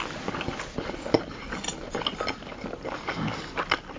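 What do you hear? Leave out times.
Close-up eating sounds: chewing and crunching a mouthful of chatpatey, a spiced puffed-rice snack, while a metal spoon scrapes and clinks in a glass bowl.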